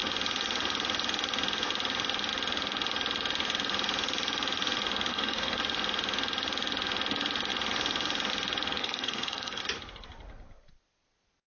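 A small machine running steadily with a rapid, fine clatter and a thin high whine. Near the end it gives a sharp click, runs more quietly for about a second, then stops.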